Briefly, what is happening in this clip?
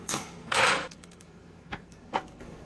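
Irregular clicks, clinks and short scrapes of small metal parts being pried and pulled apart by hand: the corroded magnet housing of a Sonicare toothbrush's drive unit being opened with a screwdriver and its rotor and coil worked out.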